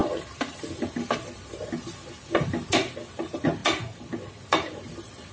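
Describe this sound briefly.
Spatula stirring onions, green chillies and curry leaves frying in an aluminium pot, knocking and scraping against the pot at irregular intervals over a faint sizzle.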